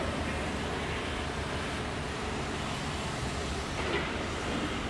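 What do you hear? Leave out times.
Steady low rumble of a motor vehicle engine running.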